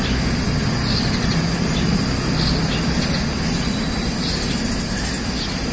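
Steady high-pitched insect trill with a few short bird chirps, over a low steady rumble.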